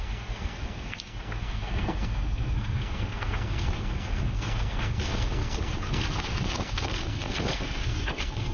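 Wind buffeting the microphone of a camera riding along on a bicycle: a loud, steady low rumble, with scattered clicks and rattles that come thicker in the second half.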